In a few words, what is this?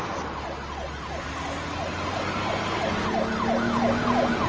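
siren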